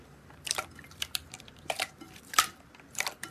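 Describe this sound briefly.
Slime being stretched, squeezed and pressed by hand: a run of sticky crackles, clicks and pops as its air pockets burst.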